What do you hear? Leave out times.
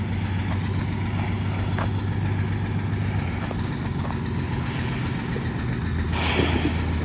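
Steady low engine hum, like a vehicle running some way off, with a few faint scuffs and knocks from horses moving on dirt.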